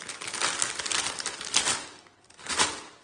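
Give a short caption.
Plastic potato-chip packets crinkling and rustling as hands handle and rummage through them, in stop-start stretches with short pauses.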